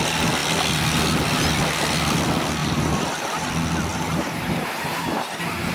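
Diesel tractor engines running as tractors drive off along a track; the nearest engine's steady hum drops away a little over halfway through.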